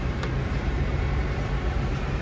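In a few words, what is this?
motorhome engine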